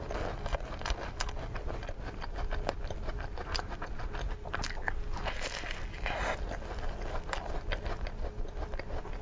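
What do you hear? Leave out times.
Close-miked biting and chewing of a mille-feuille: its flaky puff-pastry layers crunch and crackle in many small snaps. A steady low hum runs underneath.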